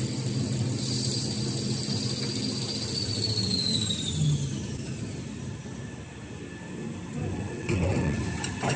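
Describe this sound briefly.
Paper towel rewinding line running.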